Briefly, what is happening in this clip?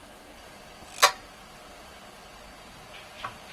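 Programmable timer socket's 48-volt relay clicking.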